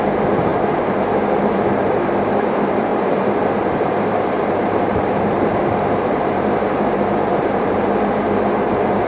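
Steady low engine-like hum with hiss, like a vehicle idling, with no distinct events.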